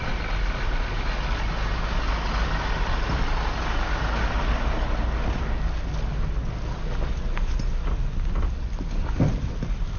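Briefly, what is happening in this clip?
Suzuki Jimny driving off-road.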